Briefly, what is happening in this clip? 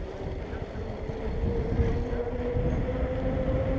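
Electric bike's S1000 conversion-kit motor whining as the bike accelerates.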